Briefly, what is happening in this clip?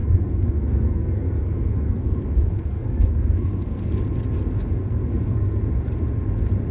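Boeing 737 jet engines at takeoff thrust heard from inside the passenger cabin during the takeoff roll and liftoff: a steady heavy low rumble.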